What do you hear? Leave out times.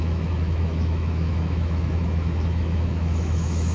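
Steady low electrical hum from a standing electric train's equipment, even in loudness throughout.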